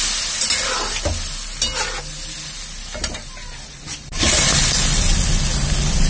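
Metal spatula stirring and scraping a curry gravy in a kadai, with a few short scrapes against the pan over a hissing sizzle. The sizzle gets louder from about four and a half seconds in.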